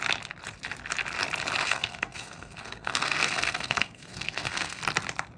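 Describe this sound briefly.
Clear chunky slime packed with green and white pieces being squeezed and kneaded by hand, making a dense crackling, crinkly noise.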